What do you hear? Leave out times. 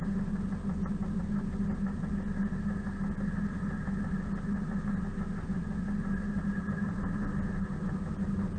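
Diesel engine of a ČKD class 742 locomotive running steadily at low power, heard close beside the engine hood as the locomotive rolls slowly.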